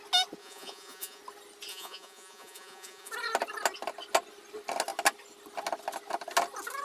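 Clicks and light knocks of a TV stand leg being pushed and fitted into the bracket at the bottom of a flat-screen TV, coming in a run from about halfway through, over a steady hum.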